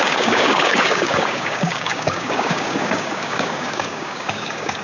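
Lake water lapping softly, with scattered small splashes and drips, slowly getting quieter over the first couple of seconds.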